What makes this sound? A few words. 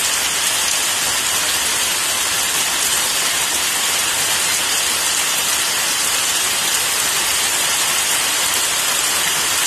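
rain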